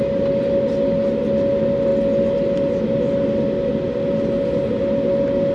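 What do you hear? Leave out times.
Cabin noise inside an Airbus A321neo taxiing after landing: a steady low rumble from the rolling airliner with a steady humming tone over it.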